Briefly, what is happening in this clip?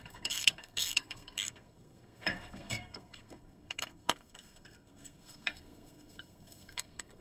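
Socket ratchet clicking in quick strokes as the 13 mm brake caliper bolts are undone.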